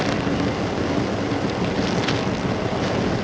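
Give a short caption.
Steady drone of factory machinery, an even noise with a low hum and a few faint clicks.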